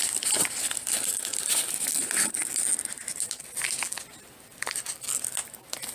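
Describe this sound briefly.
Wrapper of a Diamond Kings baseball card pack being torn open and crinkled.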